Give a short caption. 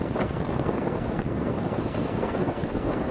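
Wind rushing over the microphone of a camera mounted on the outside of a moving New York City subway train, mixed with the train's running noise.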